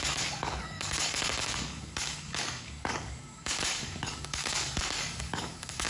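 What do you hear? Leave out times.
Consumer aerial fireworks going off in quick succession: an irregular stream of sharp pops and bangs, with runs of rapid crackling from the bursting stars.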